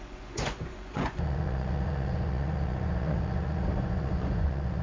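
Two knocks in the first second or so. Then a steady, low engine drone starts abruptly and holds an even pitch, the running noise of machinery in a boatyard.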